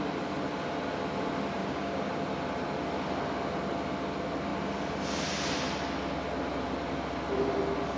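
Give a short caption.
Mecof CS8 bed milling machine running under pendant control: a steady motor and gearbox hum with several steady tones.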